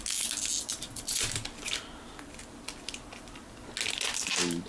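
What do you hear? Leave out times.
A trading-card booster pack wrapper being torn open and crinkled by hand, in several short rustling tears.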